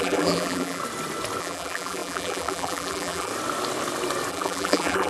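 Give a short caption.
Lamb stew simmering in a pot, bubbling steadily, with scattered clinks of a spoon against the pot and plate.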